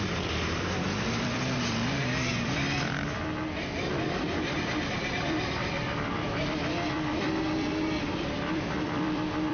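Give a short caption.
Dirt bike engines running.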